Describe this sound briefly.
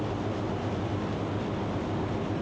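Loud, steady machinery running with a low hum.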